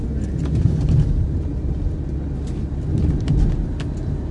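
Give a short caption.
Van driving along a road, heard from inside the cab: a steady low engine and tyre rumble, with scattered light clicks and rattles.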